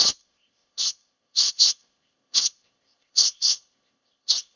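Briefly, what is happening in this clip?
Parrot giving shrill, high-pitched calls: single sharp notes and quick runs of several in a row, with short silent gaps between.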